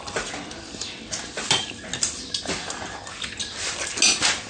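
Crispy bread wiped and scraped around a wok to mop up the sauce: quiet rubbing with a few sharp clicks, the loudest one near the end.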